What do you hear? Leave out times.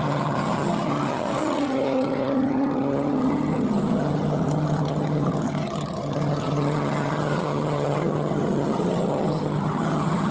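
Several cars' engines accelerating down a race-track straight and passing by. Their notes climb through the gears and drop back at each shift, with more than one car heard at once.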